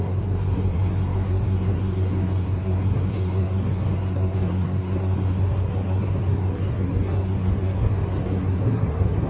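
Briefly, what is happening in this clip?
Diesel railcar set running slowly past along the platform.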